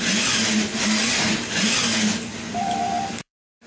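Industrial robot arm's servo motors whining as it swings the paddle back and forth in four quick surges, the pitch rising and falling with each move. The sound cuts off abruptly about three and a half seconds in, and a steady low hum follows.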